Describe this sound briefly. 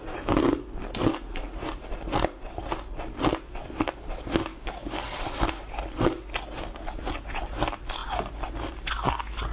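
Close-up crunching and chewing of shaved ice, with many small crackling cracks in quick succession.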